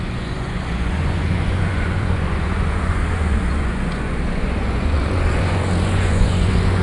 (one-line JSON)
{"title": "Jinzhou St., Zhongshan Dist. - Walking through the Stree", "date": "2014-02-15 18:25:00", "description": "Walking through the Street, Sound a variety of shops and restaurants, Traffic Sound, Walking towards the west direction\nPlease turn up the volume a little.\nBinaural recordings, Zoom 4n+ Soundman OKM II", "latitude": "25.06", "longitude": "121.53", "timezone": "Asia/Taipei"}